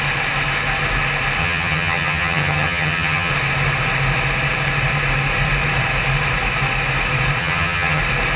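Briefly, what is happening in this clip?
Honda CBR600 inline-four engine running at a steady cruising speed, with wind rushing past, as picked up by a helmet-mounted camera. The engine note and the wind hold constant, with no revving up or down.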